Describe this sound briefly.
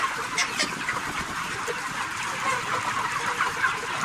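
A large flock of broiler chickens calling together: a dense, unbroken chatter of many short overlapping clucks and cheeps.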